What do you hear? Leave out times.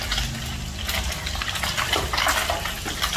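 Fish steaks frying in hot oil in a pan: a steady sizzle and crackle.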